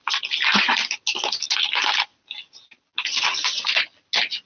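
Plastic packaging bag crinkling and rustling in irregular bursts as latex shorts are handled and pulled out of it, with a brief pause about two and a half seconds in.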